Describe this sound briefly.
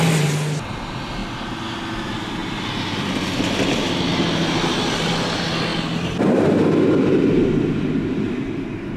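Mercedes-Benz GLS SUV driving on a snow-covered road: the engine note rises and falls under throttle over the hiss of tyres on snow.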